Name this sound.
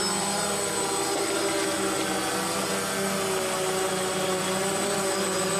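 drone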